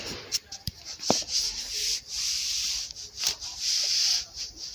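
Rubbing and rustling noises with scattered sharp clicks, including two longer scrapes of about a second each in the middle.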